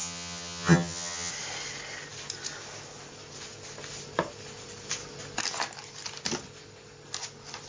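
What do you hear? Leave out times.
Metal spoon scraping and knocking against a tub and a plastic mixing bowl while scooping out lard: an irregular string of clicks and taps.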